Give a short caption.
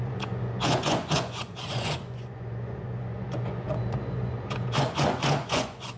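Cordless impact driver busting screws loose from a cam phaser plate.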